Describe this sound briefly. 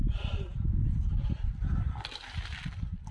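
Wind buffeting the microphone in irregular gusts, with light rustling and scraping now and then.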